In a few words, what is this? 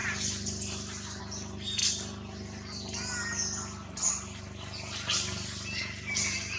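animal calls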